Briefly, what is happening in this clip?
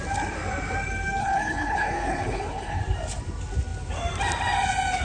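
Several Ayam Cemani roosters crowing, long held crows at different pitches overlapping one another in three bouts.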